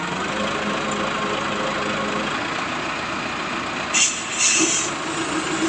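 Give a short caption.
Wheel loader's diesel engine running steadily as it empties its bucket into a dump truck.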